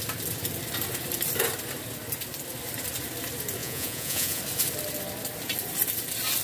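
Rice noodles sizzling in oil in a carbon-steel wok over a gas burner with a steady low rumble, while a metal spatula scrapes and clinks against the wok several times.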